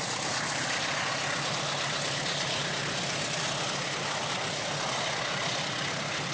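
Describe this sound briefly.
A passenger train passing.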